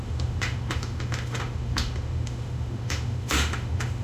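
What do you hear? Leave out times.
Irregular small clicks of screws being tightened into a desk frame with a hand tool.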